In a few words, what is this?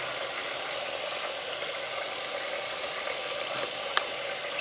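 faucet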